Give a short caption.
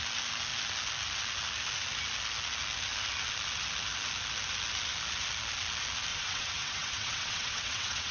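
Rain Jet No. 14 brass full-circle shrub spray sprinkler head running, its fan of water spraying with a steady hiss.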